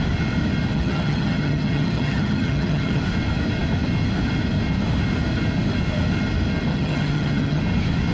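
Coal hopper wagons rolling past on the track: a loud, steady rumble of wheels and bogies on the rails, with thin steady high ringing tones over it.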